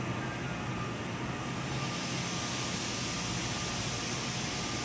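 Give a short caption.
NJ Transit double-deck MultiLevel passenger coaches rolling past along the platform track: a steady rumble of wheels on rail with a constant hum of several steady tones.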